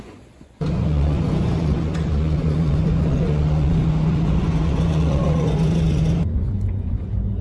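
Outdoor street ambience: a steady low hum over road noise, starting suddenly about a second in, then switching abruptly near the end to a quieter, lower hum.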